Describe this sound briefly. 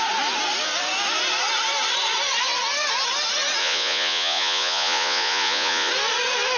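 Nitro RC buggy engines racing: several small glow-fuel two-stroke engines revving and easing off as the buggies lap the track, their pitches weaving up and down over one another.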